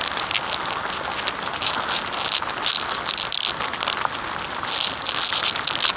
Recording from inside an ant nest. Piezo mic. Mono.
Sweden